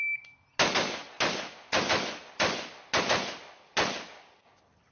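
A shot timer's buzzer gives one high, steady beep of about half a second. AR-15 rifle shots in .223/5.56 follow: nine shots fired in quick pairs with short pauses between, each crack trailing off in echo. The last shot comes about four seconds after the buzzer, for a drill time of 3.92 seconds.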